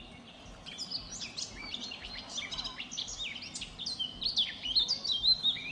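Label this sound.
songbird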